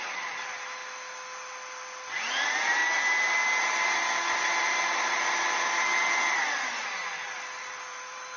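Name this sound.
power drill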